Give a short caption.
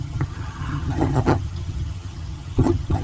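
Fine-tip pen writing a word on planner paper: faint scratching in short strokes with brief pauses between them.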